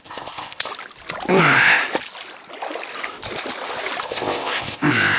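Spinning reel being cranked to retrieve a spoon lure, a steady whir, with a short voiced grunt about one and a half seconds in.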